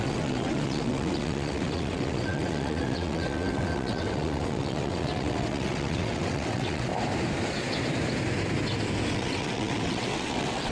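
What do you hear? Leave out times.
Steady outdoor background noise with faint, scattered bird chirps and small high ticks throughout.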